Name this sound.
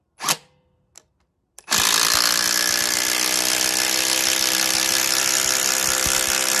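impact driver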